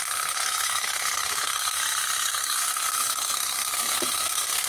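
Candle-heated toy pop-pop steam boat running on water, making its rapid, even popping putt-putt without a break.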